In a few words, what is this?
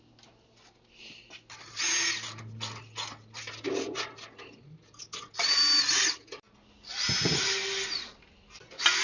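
power drill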